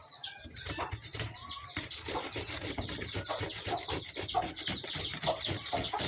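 Radish being grated on a stainless steel grater: quick, even rasping strokes, each with a short squeaky scrape, about three a second.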